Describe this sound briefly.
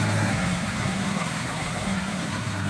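Small old four-cylinder car engine of a vintage upright Ford saloon idling and running at low speed while the car is eased into a parking spot.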